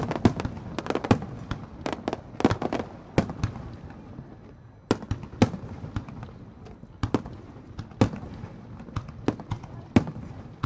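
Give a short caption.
Fireworks display.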